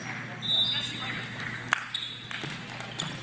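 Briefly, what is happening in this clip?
Indoor volleyball play in a large hall: a series of sharp hits as the ball is struck and bounces on the court, among indistinct shouts and voices of the players, over a steady low hum.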